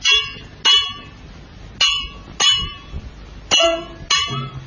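Small metal percussion struck in a steady pattern of paired strikes, each ringing briefly. There are three pairs, the two strikes in each pair about half a second apart.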